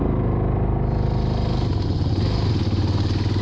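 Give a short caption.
Yamaha XT350's single-cylinder four-stroke engine running steadily as the bike rides along a rough dirt trail, its pitch holding even, with a clatter of stones and chassis under it.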